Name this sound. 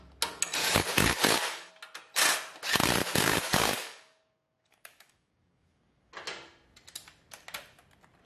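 impact driver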